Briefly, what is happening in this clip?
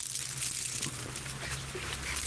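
Dry oil palm fronds rustling and crackling in quick irregular bursts as they are parted and handled by hand.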